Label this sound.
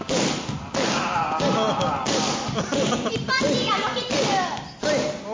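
kick pad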